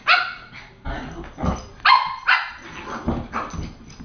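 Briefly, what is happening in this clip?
Lhasa Apso puppies play-fighting, giving several short, high-pitched barks and yips.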